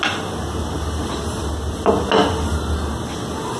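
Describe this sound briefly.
Wooden rolling pin working floured dough on a hard stone counter, giving six sharp, short knocks at irregular intervals as the pin and its handles strike the hard surface.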